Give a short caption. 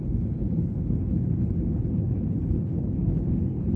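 Airbus A320-200's jet engines heard from inside the cabin, spooling up to take-off power.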